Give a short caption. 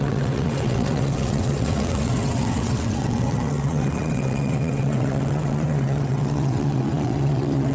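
Dirt modified race cars' V8 engines running at low, even speed, a steady deep rumble with no sharp revving.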